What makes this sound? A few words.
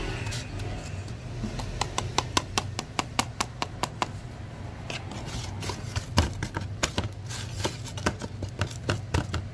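spatula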